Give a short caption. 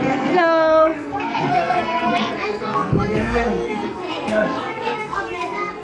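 A crowd of young children talking and calling out at once in a room.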